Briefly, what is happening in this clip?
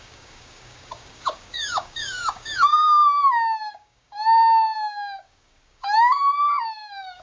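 A puppy howling.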